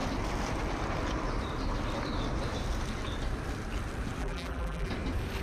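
Steady city street traffic noise: cars passing on the road.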